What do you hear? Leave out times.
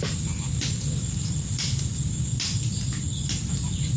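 Steady high insect chirring, as of crickets.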